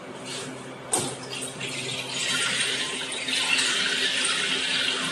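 A sharp knock a little over half a second in, then a kitchen tap starts running into a frying pan held in the sink and keeps running steadily.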